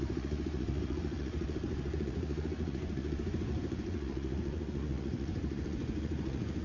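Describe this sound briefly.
Motorcycle engines running steadily, a constant low rumble at an even level.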